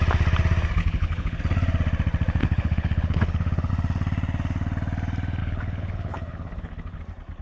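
A motorcycle engine running as the bike pulls away slowly, fading as it rides off, with a few sharp clicks along the way.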